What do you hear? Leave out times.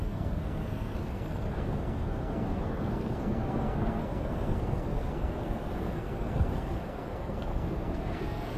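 Steady low wind rumble and road noise picked up by a camera riding on a moving bicycle, with no clear tones or voices.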